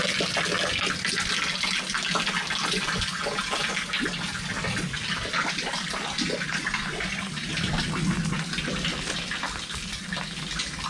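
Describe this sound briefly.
Running water trickling and splashing, with many small drips, growing steadily fainter.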